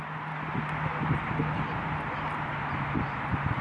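Church bells ringing, heard as a steady low hum under an even wash of sound.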